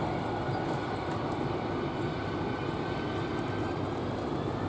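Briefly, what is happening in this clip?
Boeing 747-400's jet engines running on the runway.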